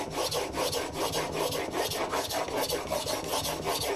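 Plane iron held in a Veritas Mk II honing guide being honed back and forth on a wet Japanese water stone: steel rasping over the wetted stone in a quick, even rhythm of strokes, with the guide's roller running along the stone.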